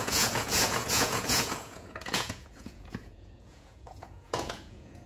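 Hand-pull chopper crushing roasted muskmelon seeds: a quick run of rattling whirs, about three or four a second, for roughly two seconds, then a few separate clicks. The seeds are being broken to a coarse grind.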